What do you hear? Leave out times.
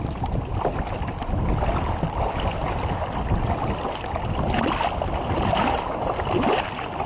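Water splashing and churning as a war canoe is paddled, with frequent irregular sharp splashes from the paddles over a steady wash of water.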